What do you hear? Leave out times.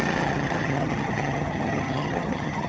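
Enduro motorcycle engine running under way on a dirt trail, loud and close as heard from a camera on the bike, its pitch shifting a little with the throttle.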